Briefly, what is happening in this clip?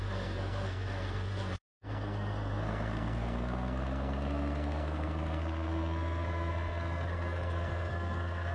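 Farmall 806's six-cylinder diesel engine running under way on the road, with a deep steady drone.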